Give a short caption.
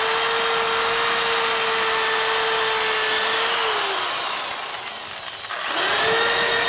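Electric drill running steadily with a spinning brush scouring the cast-iron base of an old iron kettle, a steady motor whine over scraping noise.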